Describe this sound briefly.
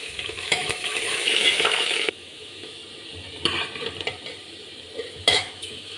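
Sliced onions and green chillies sizzling loudly as they drop into hot oil in a metal pot, with a steel ladle scraping and knocking against the pot as they are stirred.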